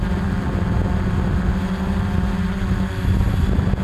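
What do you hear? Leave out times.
Electric motors and propellers of a radio-controlled camera drone, heard close up from its onboard camera.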